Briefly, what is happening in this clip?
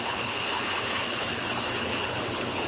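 Steady machinery noise of a meat-processing line, with a high steady whine that drops out briefly and returns, and a few faint clicks.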